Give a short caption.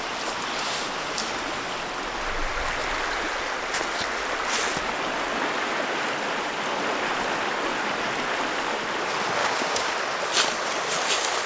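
River rapids rushing steadily, with a few short sharp clicks scattered over it.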